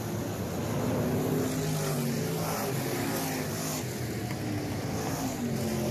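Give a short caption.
Several street stock race cars running flat out on a dirt oval, their engine notes rising and falling as the pack passes close by and accelerates out of the turn.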